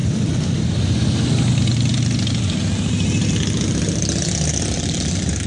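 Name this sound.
motorcycles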